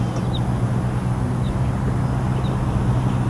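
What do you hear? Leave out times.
Model airplane's motor droning steadily at constant throttle, a low even hum. Faint short high chirps are scattered through it.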